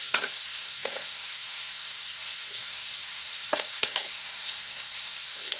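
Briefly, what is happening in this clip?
Hot cooking oil in a kadai sizzling steadily as a freshly added wet red chilli paste fries in it with browned ginger-garlic paste.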